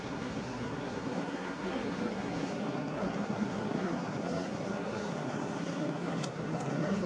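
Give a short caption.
Steady mechanical hum.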